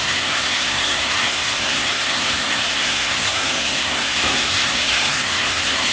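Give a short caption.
Daikon radish steaks frying in a nonstick pan, sizzling steadily in a shallow layer of sauce.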